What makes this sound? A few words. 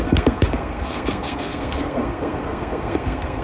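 handling noise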